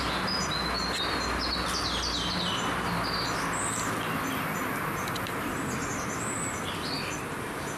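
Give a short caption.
Small songbirds chirping and twittering over steady outdoor background noise.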